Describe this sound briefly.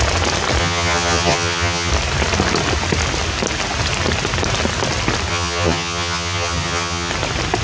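Steady rain falling on forest foliage, an even hiss dotted with many scattered drop clicks.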